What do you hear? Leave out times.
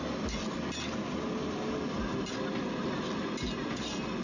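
Steel ladle clinking and scraping against a large aluminium wok as noodles in broth are stirred: a scatter of short metallic clicks over a steady, loud background rush.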